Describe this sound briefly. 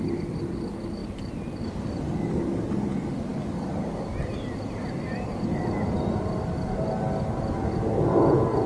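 Low wind rumble on the microphone.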